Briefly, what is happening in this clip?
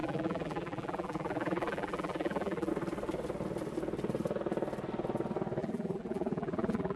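A loud, steady engine drone with a slowly wavering pitch.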